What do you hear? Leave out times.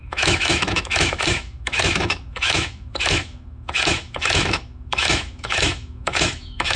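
AT&T 6400 electric typewriter typing a line of text.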